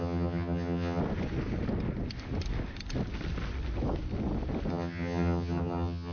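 Wind buffeting an action-camera microphone as a mountain bike rides at speed down a dirt jump line, with tyres rolling over the dirt. A cluster of sharp clicks and rattles from the bike comes about two seconds in.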